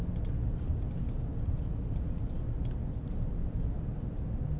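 Scattered clicks of computer keyboard keys and a mouse, pressed one after another in an uneven rhythm, over a steady low hum.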